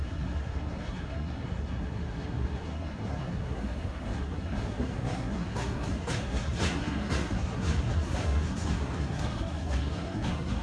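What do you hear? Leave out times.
Freight train rolling past behind a VL10K electric locomotive: a steady rumble of the wagons' wheels on the rails.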